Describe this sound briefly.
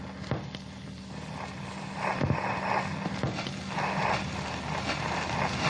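Old film-reel soundtrack noise: a steady hiss and low hum.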